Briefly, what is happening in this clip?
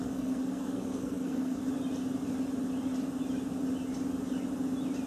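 A steady low hum of room tone.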